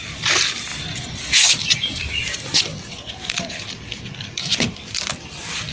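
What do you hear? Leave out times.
Leaves and stems rustling and snapping as garden plants are picked by hand close to the microphone.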